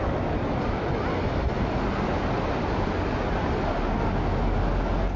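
Small waves washing onto a sandy beach: a steady, even rush of surf, with wind buffeting the microphone at the start.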